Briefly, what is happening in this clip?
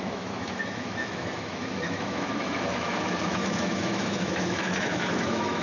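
A vintage Lisbon electric tram, a Carris Remodelado two-axle car, running on street track among road traffic: steady rumble of steel wheels on the rails mixed with passing cars and vans, with a few short high squeals from the wheels.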